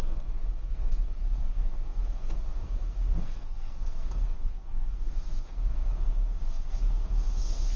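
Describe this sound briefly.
A car driving along a rough rural road: a steady low rumble of engine and road noise, with brief hissing swells a few times.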